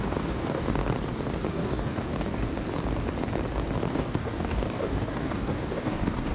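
Steady rain falling, with many small drops ticking as they hit.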